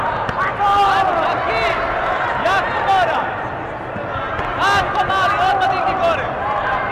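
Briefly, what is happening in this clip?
Several voices calling and shouting over one another during a taekwondo bout.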